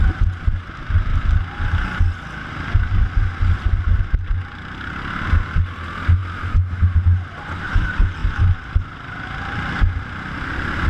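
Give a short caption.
Go-kart motor heard onboard at race pace, its pitch rising and falling as the kart speeds up on the straights and slows for the corners. Low buffeting rumble from wind and vibration on the microphone comes and goes over it.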